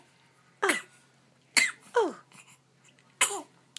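A young baby coughing, about five short, high-pitched coughs, each falling in pitch.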